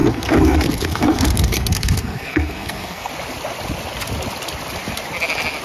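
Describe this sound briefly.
Floodwater rushing along a concrete channel, with Zwartbles sheep bleating.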